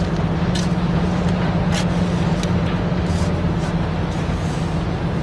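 Shovel blade scraping and pushing loose sandy soil under a PVC drain pipe in a trench, a few short separate scrapes, over a steady low mechanical hum.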